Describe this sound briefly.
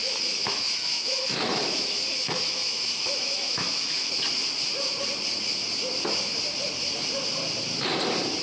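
A steady, high-pitched chorus of insects, with irregular sharp knocks of a basketball on the court.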